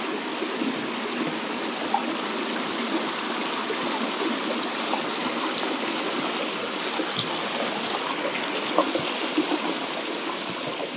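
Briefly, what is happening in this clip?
A mountain stream running steadily over rocks, with a few sharp clicks and knocks.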